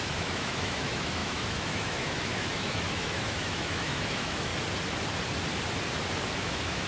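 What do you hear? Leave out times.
Waterfall rushing steadily, an even, unbroken roar of falling and cascading water.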